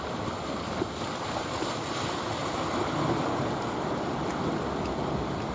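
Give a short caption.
Steady wash of sea waves with wind buffeting the microphone.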